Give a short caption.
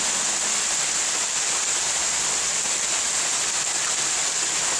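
Steady thunderstorm downpour: rain falling as an even hiss, with scattered ticks of drops striking nearby surfaces.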